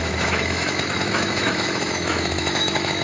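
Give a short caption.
Two-stroke chainsaw cutting rubberwood logs at full throttle.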